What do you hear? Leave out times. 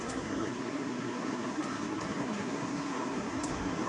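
Steady machine hum with several held tones, heard from inside a tower crane's operator cab as the crane's drive motors run.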